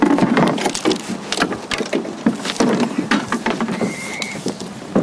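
Hands pressing and smoothing a paper race number onto a canoe's hull: irregular crinkling, rustling and small taps. A brief high steady tone sounds about four seconds in.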